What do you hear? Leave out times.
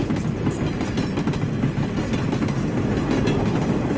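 Train running on rails, its wheels clattering.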